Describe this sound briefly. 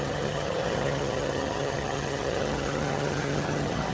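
Steady mechanical hum with a few faint clicks.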